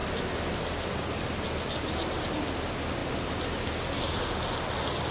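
Pencil writing on lined notebook paper: faint scratching, clearest about four seconds in.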